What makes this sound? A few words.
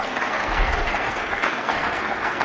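audience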